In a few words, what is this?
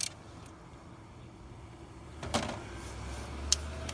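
ratchet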